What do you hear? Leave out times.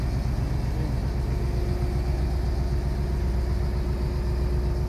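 Wirtgen W1900 cold milling machine's diesel engine idling steadily.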